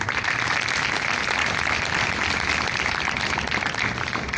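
An audience applauding: dense clapping that starts suddenly and dies away near the end.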